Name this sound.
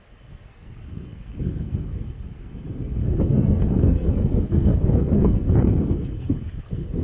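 wind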